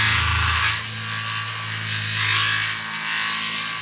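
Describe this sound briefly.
Handheld massage gun running, its round percussion head pressed along the shoulder blade, making a steady electric buzz.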